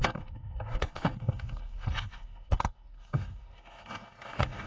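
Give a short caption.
Rider-worn action camera knocking and scraping against the ground as a dirt bike rider tumbles in a crash and comes to rest in dry brush: a string of sharp thumps and knocks over a low rumble.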